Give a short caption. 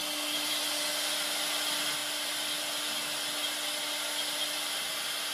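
CNC router spindle running with a steady whine while engraving wood.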